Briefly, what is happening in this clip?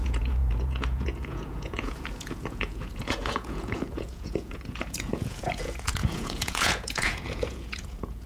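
Close-miked biting and chewing of raw carabinero shrimp: wet, irregular crunching and smacking throughout.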